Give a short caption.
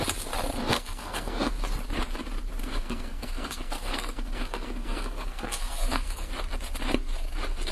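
Fluffy freezer frost crunching and crackling as it is squeezed and broken apart in plastic-gloved hands, close to the microphone.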